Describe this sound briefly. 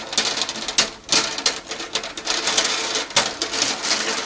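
Glass-like marbles of an Abalone board game clacking against each other and the plastic hexagonal board as they are pushed.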